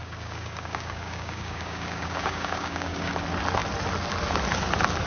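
Toyota Highlander SUV rolling slowly over a gravel road and passing close by: tyres crunching and popping on the loose stones over a low engine hum, growing steadily louder as it nears.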